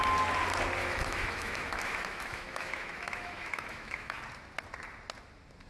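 Congregation applauding, thinning over about five seconds into a few scattered single claps before dying out.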